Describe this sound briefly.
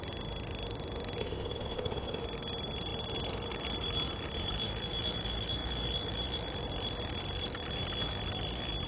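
Spinning feeder reel ticking faintly as a hooked carp is played on a bent rod, over a steady hiss with low rumble and a thin high tone.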